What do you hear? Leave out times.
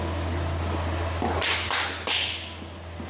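Four sharp slaps in quick succession.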